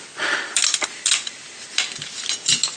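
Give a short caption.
Small metallic clicks and clinks of a screwdriver, screws and star washers on zinc-plated steel chassis brackets as screws are driven in and the brackets are handled.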